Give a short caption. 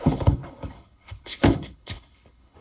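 Cardboard laptop box being opened by hand: a few knocks as the lid is pulled off and set down.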